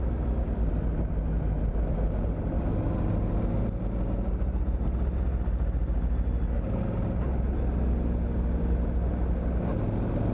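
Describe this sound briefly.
Motorcycle engine running as it rides through the bends, its pitch shifting up and down, under a heavy rumble of wind on the microphone.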